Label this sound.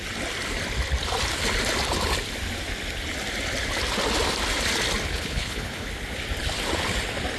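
ocean waves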